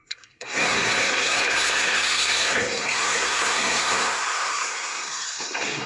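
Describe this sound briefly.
Hand-held variable-speed electric drill boring through the steel floor of a truck battery box.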